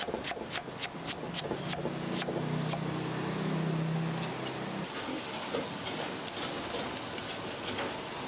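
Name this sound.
wok spatula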